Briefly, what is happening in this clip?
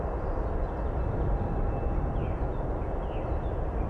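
Boeing 777 twin-engine airliner climbing out after takeoff: a steady, low jet-engine rumble, with a few short high chirps over it.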